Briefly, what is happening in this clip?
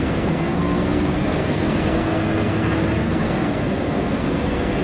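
Scania OSC11 11-litre six-cylinder turbocharged CNG engine of a rear-engined Scania L113CRB bus with a ZF five-speed automatic, heard from inside the passenger cabin.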